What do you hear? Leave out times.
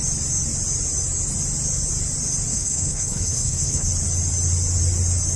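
Crickets chirping in a steady, unbroken high-pitched chorus.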